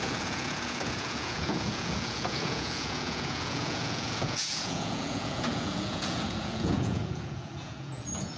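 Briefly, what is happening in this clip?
Automated side-loader garbage truck working at the curb: its engine and hydraulics run steadily while the arm lifts a trash cart and tips it into the hopper, with several sharp knocks of the cart and arm.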